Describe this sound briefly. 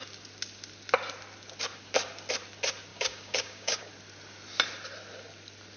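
A chef's knife slicing a leek into rounds on a wooden cutting board.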